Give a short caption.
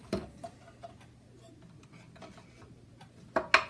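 Scattered clicks and knocks of hands working a rubber drive belt onto a small air compressor's pulley, metal and rubber parts knocking as they are handled.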